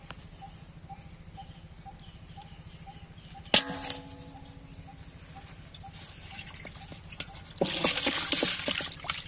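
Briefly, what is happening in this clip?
Water dripping, trickling and splashing in an aluminium basin as live fish and water are emptied into it from clay pots and the fish flap about in the shallow water.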